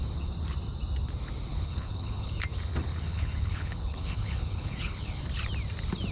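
Birds calling with short falling notes, many times, over a steady low rumble and a thin steady high tone, with one sharp click just under two and a half seconds in.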